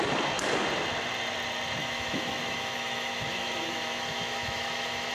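Steady mechanical hum of a running motor, with a sharp knock about a fifth of half a second in.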